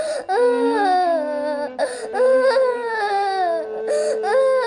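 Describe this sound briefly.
A boy crying in long, wavering wails that fall in pitch, with short breaks between them.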